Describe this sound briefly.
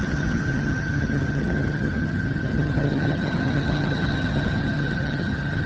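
Deep rumbling noise with a steady high whistle held over it, presented as the sound of Neptune: radio emissions converted into audible sound.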